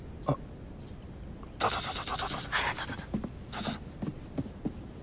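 Rustling and shuffling of people moving about, with a few light knocks. A sudden burst of rustling about one and a half seconds in runs for over a second, then comes a shorter burst and scattered small taps.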